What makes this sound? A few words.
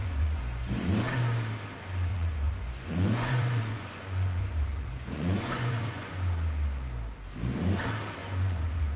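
car exhaust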